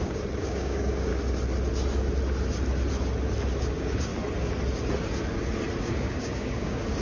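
Street ambience on a city sidewalk: a steady low rumble of road traffic, easing a little about five or five and a half seconds in, with faint, regular footsteps.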